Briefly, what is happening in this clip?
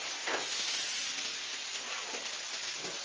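Compressed shop air hissing from an air hose blown across a sanded bare-steel car hood to evaporate degreaser.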